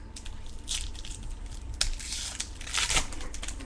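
Trading cards and their pack wrappers being handled: crinkling and scratchy rustling, with louder rustles about half a second in and about three seconds in.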